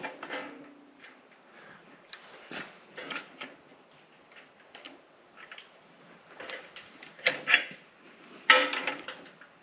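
Metal F&J ceiling molding being bent at its end tab with a hand seamer: scattered clicks, creaks and thin sheet-metal crinkling, with sharper snaps about seven and a half and eight and a half seconds in.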